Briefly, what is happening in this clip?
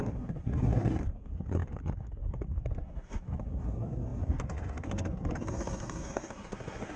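Freefall wind rushing and buffeting over the camera microphone, a heavy, steady low rush.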